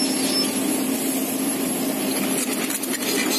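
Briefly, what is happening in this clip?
Kobelco Geospec hydraulic excavator's diesel engine running steadily, a constant hum, with a few faint clicks.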